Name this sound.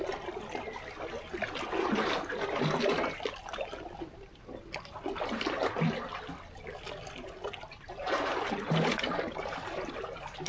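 sea waves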